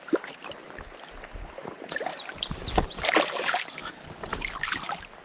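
Water splashing and trickling in a landing net held in a river as hands reach in to grab a small netted trout, with irregular splashes busiest around the middle.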